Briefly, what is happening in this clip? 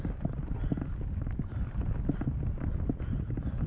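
Mountain bike ridden fast over a dirt forest singletrack: a steady low rumble from the tyres and ground, with constant rapid rattling and clicking from the bike as it bounces over the trail.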